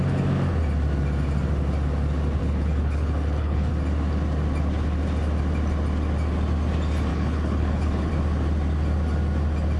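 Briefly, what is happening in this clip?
Cummins ISC six-cylinder diesel of a Blue Bird CS transit bus running steadily while the bus is under way, heard from inside the cabin.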